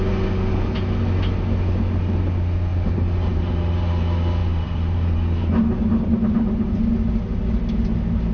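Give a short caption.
Toyota AE86 Corolla GTS's 4A-GE twin-cam four-cylinder engine running loud and steady at speed.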